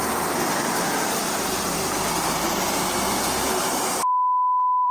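Isuzu Erga non-step city bus pulling away from the kerb and driving off, its diesel engine and road noise running steadily. About four seconds in this cuts off abruptly and is replaced by a steady pure beep tone.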